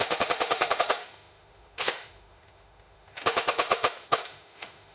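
CO2-powered Nerf Magstrike firing full-auto, its solenoid valve releasing rapid puffs of gas. A burst of over a dozen shots comes at about twelve a second, then a single sharp pop about two seconds in, then a shorter burst of about eight shots.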